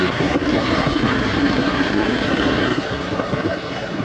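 Motorcycle engine running under way on a gravel track, with wind buffeting the microphone. The engine note drops back about three seconds in as the rider eases off.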